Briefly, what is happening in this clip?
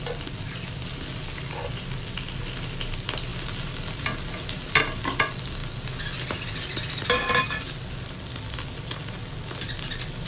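Slices of meat sizzling on a tabletop grill plate.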